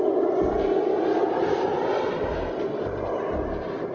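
Pilatus PC-12 NG single-engine turboprop (Pratt & Whitney Canada PT6A) passing overhead on its landing approach, the drone of its engine and propeller slowly fading as it flies away. A few brief low rumbles come and go in the middle.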